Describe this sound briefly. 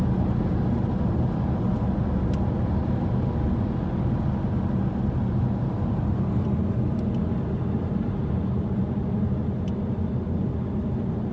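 Car driving along a city street, heard from the car it is filmed from.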